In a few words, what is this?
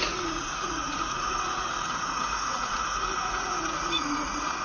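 saliva ejector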